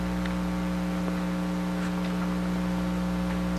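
Steady electrical mains hum under quiet room tone, with one faint click near the end.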